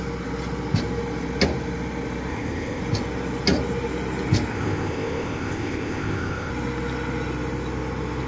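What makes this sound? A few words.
combine harvester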